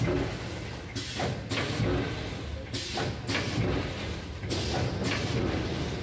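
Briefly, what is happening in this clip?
Automatic vertical pouch packing machine running a continuous bagging cycle.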